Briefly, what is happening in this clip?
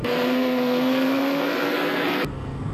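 Motorcycle engines in traffic, the sound cutting abruptly back and forth several times between a steady pitched drone of several motorcycles and the deeper low rumble of a ride on a Moto Guzzi V7 II.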